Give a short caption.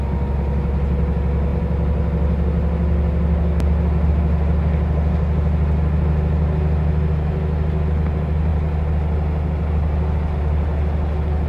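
Volvo B7R coach's straight-six diesel engine running steadily as the bus cruises, heard from inside the passenger cabin as a loud, low drone mixed with road noise.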